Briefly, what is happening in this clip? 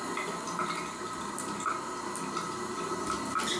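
Bidet tap running a thin stream of water into the ceramic bowl, splashing steadily, with scattered small splashes and clicks.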